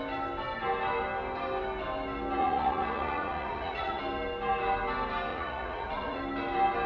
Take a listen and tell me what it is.
Soundscapes > Urban
Exeter church bells
St. Davids Church in Exeter, England taken on september 14, 2024 Recorded on cellphone